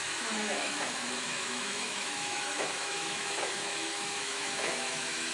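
An electric salon hair tool running steadily through the whole stretch, an even whirring rush with faint steady tones in it, with faint voices underneath.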